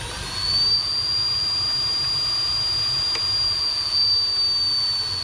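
A 5000 W electric hub motor spinning the rear wheel of an electric enduro bike off the ground at full throttle, running steadily with a high whistle, which fades away near the end as the wheel slows.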